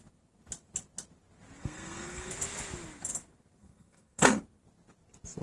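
A PC case fan is briefly powered: it spins up with a rush of air and a motor hum rising in pitch, then winds down as the hum falls away. About a second later comes a single sharp snap, the loudest sound, with a few light clicks before the fan starts.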